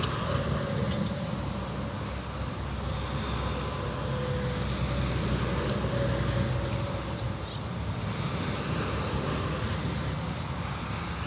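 Steady low rumble of outdoor ambient noise, even throughout.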